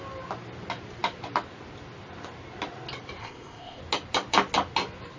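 Spoons clinking and scraping against ceramic bowls: a few scattered light clicks, then a quick run of clinks about three and a half seconds in as a spoon scoops melted ice cream from a bowl.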